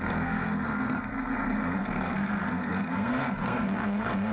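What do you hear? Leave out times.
Suzuki LTR 450 quad's single-cylinder four-stroke engine running, heard close up from the front bumper.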